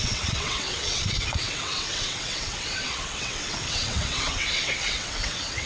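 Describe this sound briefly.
Outdoor ambience: birds chirping.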